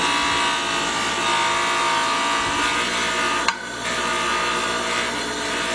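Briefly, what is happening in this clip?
Deburring (blending) wheel running on a bench motor while a square mild-steel bar is pressed against it to polish a homemade Pullmax bead die. The result is a steady, loud grinding hiss with a whine that wavers in pitch as the steel is worked against the wheel.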